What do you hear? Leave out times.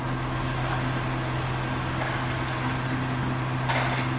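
Steady low drone of heavy machinery running, with a few brief knocks; the drone shifts abruptly a couple of times.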